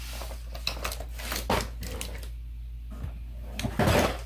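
Cardboard toy boxes with plastic windows being handled and swapped: packaging rustling and crinkling with a few knocks, and a louder burst of handling about four seconds in.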